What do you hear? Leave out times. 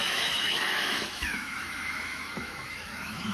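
Hot-water carpet extraction: the vacuum of a carpet cleaning machine pulls air and water through the stair tool and its hose, a continuous rushing with a wavering pitch.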